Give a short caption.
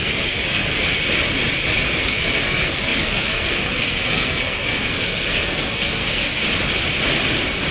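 Steady rush of wind on the microphone.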